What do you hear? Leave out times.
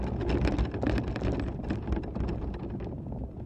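Wind buffeting the microphone over irregular rattles and knocks from a Tramper off-road mobility scooter jolting along a rutted dirt track.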